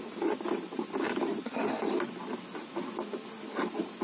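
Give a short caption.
Plastic scraping and clicking of a Baseus USB car charger being pushed into and seated in a car's cigarette-lighter socket.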